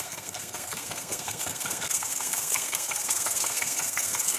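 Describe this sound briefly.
Vintage stationary engines running with a rapid, steady firing beat, the sound changing abruptly several times as one running engine gives way to another.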